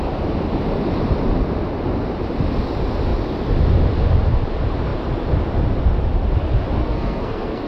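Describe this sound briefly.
Surf breaking steadily on the shore, with wind buffeting the microphone in low rumbling gusts.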